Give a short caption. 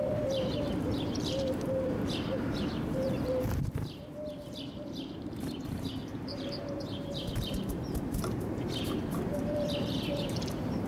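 Small songbirds at a feeder, tits and siskins, chirping in many short high calls, with a lower call repeated in runs beneath them and a steady low hum.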